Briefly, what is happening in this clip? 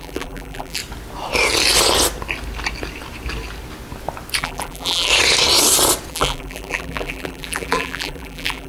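Close-miked eating of seaweed-soup ramen.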